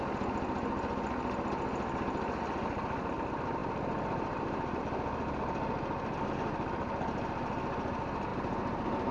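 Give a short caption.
A boat's engine running steadily at an even speed while the boat is under way.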